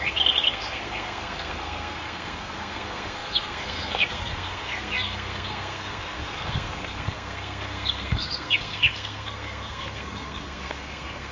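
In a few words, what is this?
birds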